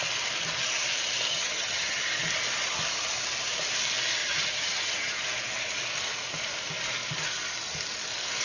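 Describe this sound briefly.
Seasoned chicken pieces sizzling steadily as they fry in a frying pan, stirred and scraped with a spoon.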